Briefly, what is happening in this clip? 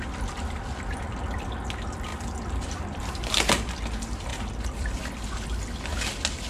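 Cardboard box and plastic wrapping being handled, rustling and crinkling in short bursts.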